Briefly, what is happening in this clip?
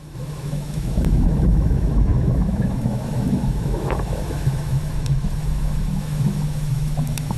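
Underwater sound picked up by a camcorder in a dive housing: a steady low drone with bubbling from scuba divers' exhaled air and a few sharp clicks.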